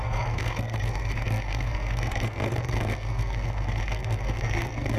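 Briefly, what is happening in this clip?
Steady low rumble and rattle of a bicycle rolling over a brick-paved street, heard through a handlebar-mounted GoPro's housing, with frequent knocks from the bumps.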